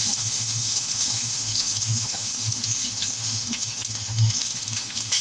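Chicken pieces sizzling steadily in hot olive oil in a steel wok as they begin to fry.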